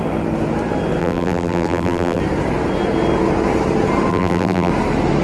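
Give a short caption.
Murmur of a large crowd talking at once, slowly growing louder.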